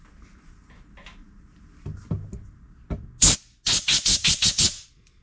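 Compressed-air blow gun blowing crud out of a Honda GCV160 carburettor: one sharp hissing blast about halfway through, then about seven quick puffs in a row. Light clicks of the carb being handled come before it.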